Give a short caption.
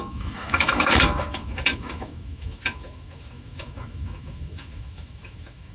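Light metallic clicks and taps as the oil drain plug, fitted with a new crush washer, is threaded back into the engine by hand.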